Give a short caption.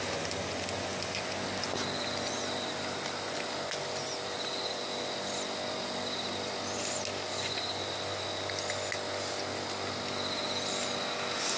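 Insects chirping in a steady, high, repeating trill, with a few sharp clicks scattered through it.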